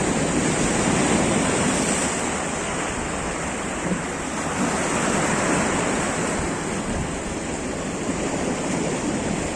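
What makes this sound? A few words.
sea surf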